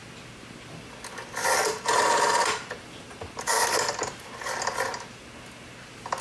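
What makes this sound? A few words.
rotary phone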